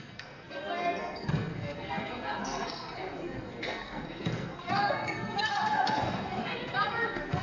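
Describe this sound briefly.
Volleyball play in a reverberant gymnasium.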